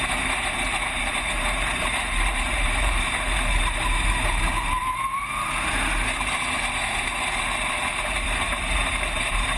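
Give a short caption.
Race car engine heard from inside the cockpit, running hard at racing speed, its note rising and falling over heavy wind and road noise.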